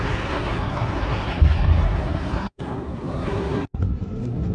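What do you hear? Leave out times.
Air-strike explosion on a high-rise building.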